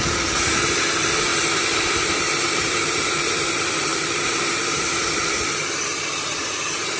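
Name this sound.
hair dryer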